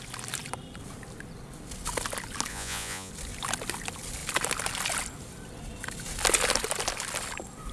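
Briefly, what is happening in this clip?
A dry sandy clay block being dunked, squeezed and crumbled by hand in a tub of water: water sloshing, pouring and trickling in uneven bursts, with small crisp crackles as the block breaks apart and dissolves.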